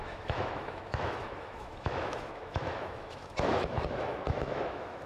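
Airsoft guns firing single shots: sharp pops spaced roughly half a second to a second apart, with a quick cluster of several about three and a half seconds in.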